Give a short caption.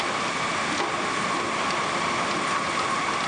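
Steady din of running food-processing machinery.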